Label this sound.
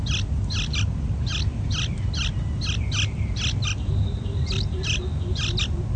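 bird chicks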